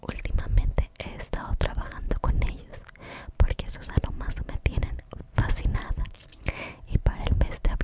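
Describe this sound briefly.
Whispered speech that runs on throughout, broken by many small sharp clicks.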